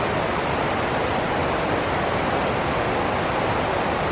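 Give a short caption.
Shallow rocky stream rushing over a small cascade of rapids: a steady, unbroken rush of water.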